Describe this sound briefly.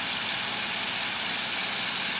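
Restored Continental IV-1430 inverted V-12 aircraft piston engine running on test, repeatedly throttled up and back. It comes up and holds a high, steady note.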